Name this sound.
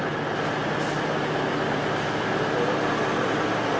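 train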